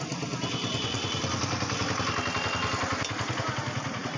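Small vehicle engine running close by with a fast, even pulse, growing louder toward the middle and easing off again. Brief high-pitched tones sound about half a second in and again near the end.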